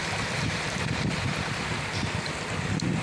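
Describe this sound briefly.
River water running and lapping around a bamboo raft, with wind buffeting the phone's microphone.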